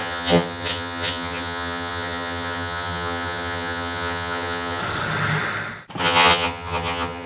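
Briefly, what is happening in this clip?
Kitchen handling sounds around a cooking pot. A few sharp knocks and clicks come first.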